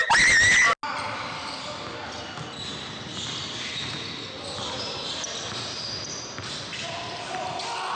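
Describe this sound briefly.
A basketball bouncing on a hardwood gym floor amid players' indistinct voices, echoing in a large hall.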